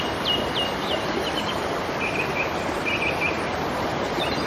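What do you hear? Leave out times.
Steady rush of a forest waterfall, with a few short bursts of rapid, high bird chirps over it.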